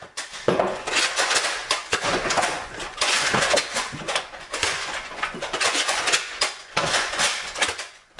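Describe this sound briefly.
Nerf blasters being worked and fired: irregular bursts of plastic clacking and clicking, with darts clattering.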